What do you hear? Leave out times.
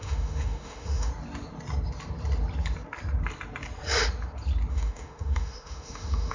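Screwdriver turning small screws out of the aluminium frame of an overhead fishing reel: faint, scattered clicks and scrapes of metal on metal.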